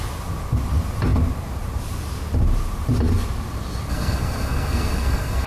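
Heavy metal vertical support of a milling machine being worked by hand into its mounting bore: several dull clunks as it is pushed and turned, then one sharp metal knock near the end as it seats.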